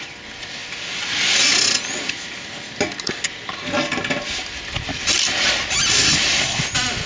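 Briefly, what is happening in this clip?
Rustling and scraping close to the microphone, with a few sharp clicks and two short swells of hiss.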